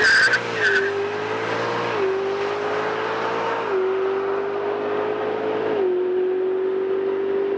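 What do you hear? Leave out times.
Ferrari 488 Spyder's twin-turbo V8 with a Novitec Rosso aftermarket exhaust accelerating away through the gears, the engine note climbing and dropping at each shift.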